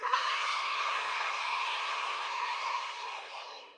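A group of children cheering and shouting together in one long cheer that fades out near the end.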